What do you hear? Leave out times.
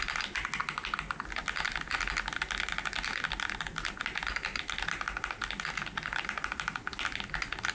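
Typing on a Keychron Q0 numpad with a steel plate, PBT doubleshot keycaps and stock Gateron G Pro Brown tactile switches: a fast, steady stream of keystroke clicks.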